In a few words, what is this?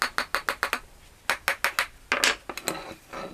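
hammer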